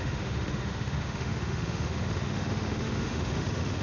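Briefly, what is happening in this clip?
Several go-kart engines running as a line of karts moves through a corner.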